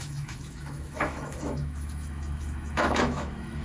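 A frying pan handled on a gas stove: a faint knock about a second in and a sharper, short scrape of the pan on the burner grate about three seconds in, over a low steady hum.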